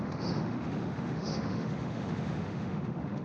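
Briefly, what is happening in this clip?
Open-cockpit gyroplane in cruise: a steady rush of wind over the microphone, mixed with the drone of its engine and rotor.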